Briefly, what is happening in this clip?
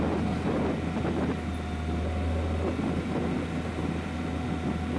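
BMW E30 320is's S14 2.0-litre four-cylinder engine, fitted with Schrick cams, a carbon airbox and an Evo2 muffler, running under way.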